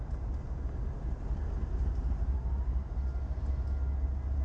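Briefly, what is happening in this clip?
Diesel-electric freight locomotives idling in a rail yard: a steady, deep engine rumble.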